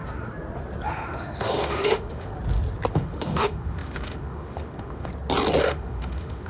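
A ladle stirring thick herb-and-noodle soup in a metal pot, scraping against the pot in a few separate short strokes.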